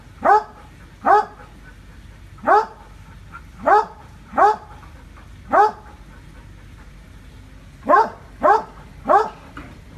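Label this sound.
dog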